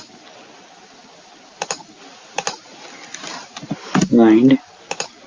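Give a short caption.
Computer keyboard keystrokes and mouse clicks entering drawing commands: scattered, irregular single clicks, with a couple of short spoken words between them.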